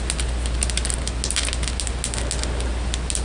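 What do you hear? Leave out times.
Long fingernails tapping and scratching over a rough pyrite (fool's gold) crystal cluster: a run of soft, quick, irregular clicks.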